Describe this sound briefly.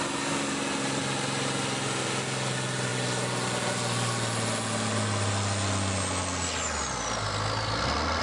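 Ford farm tractor's diesel engine under full load pulling a weight-transfer sled.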